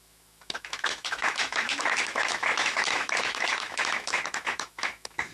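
A small seated crowd clapping for about five seconds, starting about half a second in and thinning out near the end.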